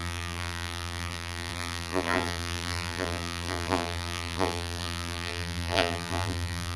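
Onion-tomato masala with boiled eggs sizzling steadily in a nonstick frying pan, while a wooden spatula stirs it, giving about eight short scraping strokes from about one and a half seconds in.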